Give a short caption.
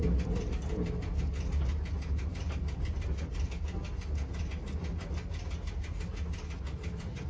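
Electric cogwheel (rack) railway railcar of the Rigi line running along the track, heard from inside the driver's cab. A steady low rumble of the drive and wheels, with rapid, regular clicking throughout.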